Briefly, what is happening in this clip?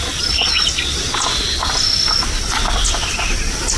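Outdoor ambience of insects and birds.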